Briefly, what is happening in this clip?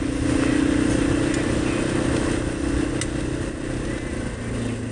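Yamaha XT225's single-cylinder four-stroke engine running under way on a gravel road.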